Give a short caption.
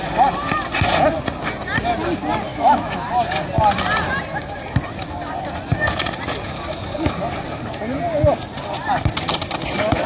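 Players and spectators shouting and calling out across an outdoor futsal court.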